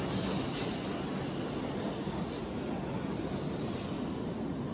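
New York City subway train running out along the far track of an underground station: a steady rumble that slowly fades as it pulls away.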